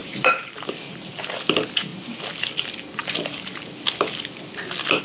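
Metal hand masher pounding fried eggplant in a glass bowl: irregular soft squishing strokes with sharp knocks as the masher head strikes the glass, the loudest near the start and about five seconds in.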